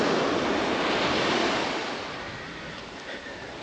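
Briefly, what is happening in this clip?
Surf breaking on a sandy beach.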